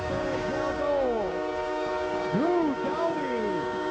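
Arena goal horn sounding a steady, loud chord right after a Kings goal, with the crowd shouting and cheering over it.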